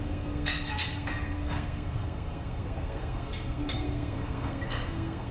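Metal serving ladle clinking against a ceramic condiment pot and a china plate a few times while dressing is spooned out, over a steady low hum of room noise.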